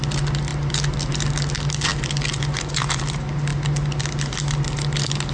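Foil trading-card pack wrapper crinkling and crackling as it is torn and peeled open by hand, over a steady low hum.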